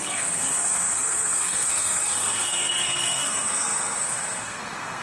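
A high, steady insect trill that stops about three-quarters of the way through, over faint outdoor ambience.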